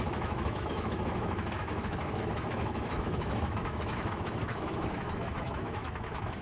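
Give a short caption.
Big Thunder Mountain Railroad mine-train roller coaster running along its track: a steady noise of the moving train, with a fast rattle of the cars.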